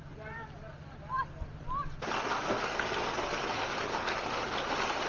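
Large water-truck hose pouring a heavy stream into an above-ground pool: a loud, steady rush and splash that starts abruptly about two seconds in. Before that, a low steady hum from the truck's engine, with faint distant voices.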